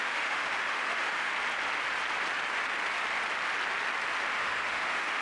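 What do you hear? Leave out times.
Large lecture-hall audience applauding, a dense, steady ovation that keeps going without letting up.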